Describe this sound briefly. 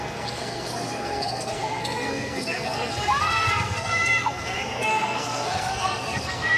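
Live basketball game in a gymnasium: a ball dribbled and bouncing on the wooden court, and sneakers squeaking in short high squeals, over the hall's constant din of spectators and players talking and calling out.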